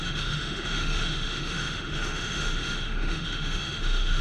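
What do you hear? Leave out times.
A car driving at steady speed: continuous road and engine noise with a low rumble and a faint steady whine, picked up by an onboard camera.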